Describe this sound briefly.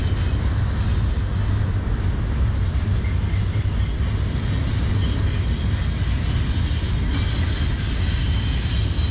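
Double-stack intermodal container cars of a freight train rolling past.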